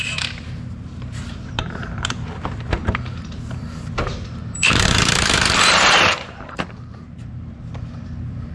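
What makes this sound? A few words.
impact wrench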